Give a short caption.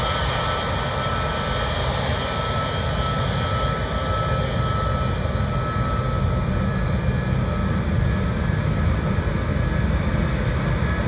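Boeing C-17 Globemaster III's four turbofan engines running at taxi power as it passes close by: a steady jet noise with a deep rumble.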